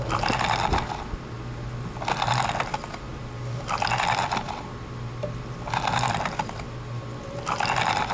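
The rotary selector switch of a Keysight U1231A multimeter is being turned back and forth by a motorised test rig. It clicks through its positions with a squeak and grind in five short bursts, about one every two seconds, over a steady low hum. At about 5,000 cycles the unlubricated switch has begun to squeak and almost sounds like it's grinding.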